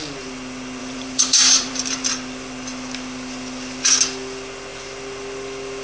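Phacoemulsification machine's steady two-note feedback tone, which steps down in pitch just after the start and then holds level; the pitch follows the aspiration vacuum and pedal position. Two short, sharp clicking bursts come at about one and a half and four seconds in.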